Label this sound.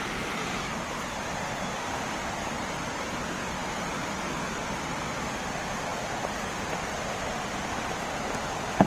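stream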